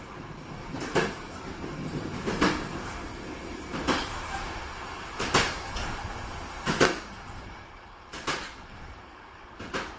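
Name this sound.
train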